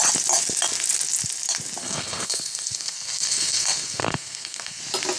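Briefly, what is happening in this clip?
Sliced onions sizzling in hot oil in a wok while a metal ladle stirs them, with repeated scrapes and knocks of metal on the pan.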